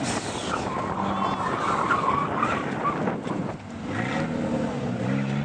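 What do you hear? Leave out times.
Turbocharged Volvo 240 wagon engine revving hard.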